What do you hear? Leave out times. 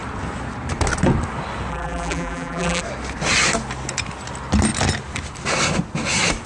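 Irregular clanks, knocks and scraping as the metal parts of a satellite dish roof mount and a cordless drill are handled on asphalt shingles.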